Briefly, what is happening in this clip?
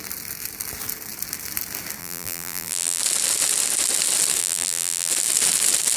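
Fresh spruce boughs of a signal fire burning, with dense crackling and hissing.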